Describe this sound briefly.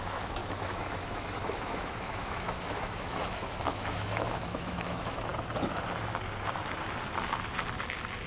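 Pickup truck engine running low and steady as it slowly tows a travel trailer away over gravel, with the tyres crunching and popping on the stones.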